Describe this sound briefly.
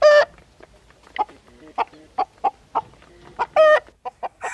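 Hens clucking and cackling in quick runs of short notes.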